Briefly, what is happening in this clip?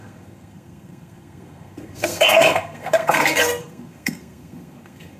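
Steel dishes and pots clinking and scraping as they are washed by hand, with many small knocks and a few louder bursts of water splashing.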